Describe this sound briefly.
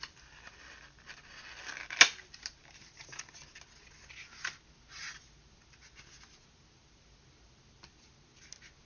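Cardboard and paper packaging of a PanzerGlass screen protector being opened and handled: scraping and rustling with scattered light clicks.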